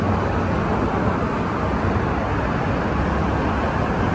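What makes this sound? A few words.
traffic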